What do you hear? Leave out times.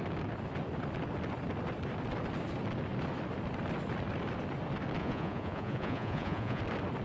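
Steady, loud wind buffeting the microphone over the running noise of the moving Punjab Mail express train's coach wheels on the rails, heard from an open coach doorway.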